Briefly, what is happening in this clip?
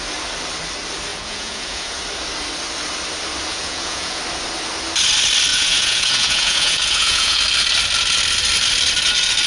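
Gauge 0 clockwork cog-railway toy locomotive running.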